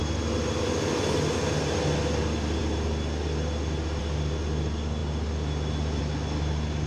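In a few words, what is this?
diesel locomotive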